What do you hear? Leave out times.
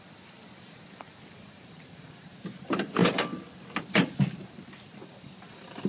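Tailgate of a 1985 Pontiac Parisienne Safari station wagon being unlatched and opened.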